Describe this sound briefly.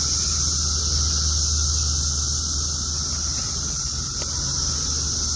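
Periodical cicadas chorusing: a continuous high-pitched drone with a thinner, lower steady whine beneath it. A low rumble runs underneath.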